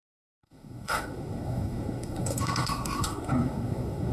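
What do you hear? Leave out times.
Metal cap of a Parker Odyssey fountain pen clicking onto the barrel.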